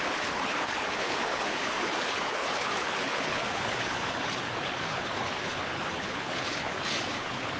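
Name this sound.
stream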